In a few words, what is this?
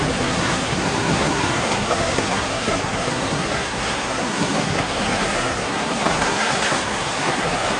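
rushing noise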